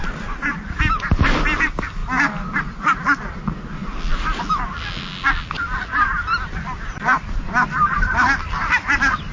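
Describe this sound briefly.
A flock of geese calling, with many short, overlapping honks.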